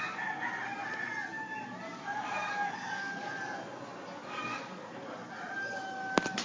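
Domestic fowl calling: several drawn-out calls one after another, followed by a few sharp clicks near the end.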